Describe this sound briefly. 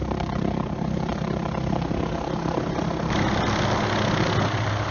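Helicopters running close by: steady rotor and engine noise with a low hum of engine tones.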